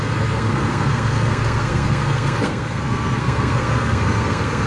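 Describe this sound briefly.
Diesel engine of an International 4300 truck running steadily while it powers the knuckleboom's hydraulics, with the boom and grapple bucket being swung.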